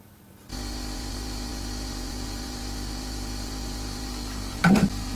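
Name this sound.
motor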